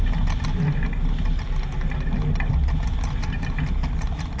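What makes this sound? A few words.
wind and water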